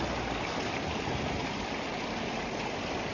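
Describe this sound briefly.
Shallow creek running over rocks, with a Jeep Wrangler's engine running at low speed underneath as it drives through the water and climbs out onto the bank.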